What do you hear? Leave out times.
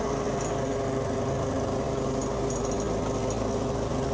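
Walk-behind gas lawn mower with a Briggs & Stratton engine running steadily while cutting grass.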